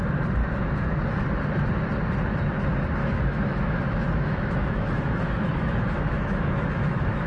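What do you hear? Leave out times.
Steady, loud cabin noise inside a Mercedes-Benz G500 at about 200 km/h: its V8 engine, wind and tyre noise blended into an even, unbroken sound as the car holds near its top speed under acceleration.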